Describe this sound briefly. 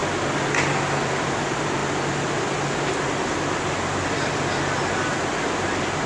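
Steady hiss and hum of large ventilation fans filling a big indoor practice hall, with distant voices and shouts echoing faintly under it.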